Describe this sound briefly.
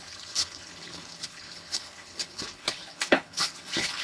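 Knocks, bumps and handling noise from someone climbing through a wooden playhouse with the camera in hand, over a steady hiss.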